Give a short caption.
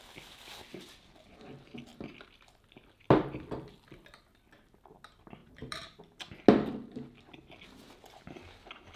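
A person biting and chewing a toasted cheese sandwich, with crisp crunching of the bread throughout.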